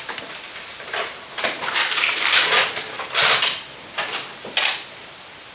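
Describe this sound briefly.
Sheet of paper being handled at a table: a series of short, irregular rustles and light knocks.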